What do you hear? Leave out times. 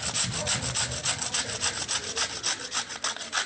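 Beetroot being grated on a stainless steel box grater: quick, rhythmic rasping strokes.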